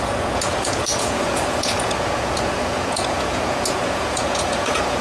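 Scattered light clicks and ticks of small metal model-engine parts and a tool being handled, about a dozen in all, over a steady background hiss.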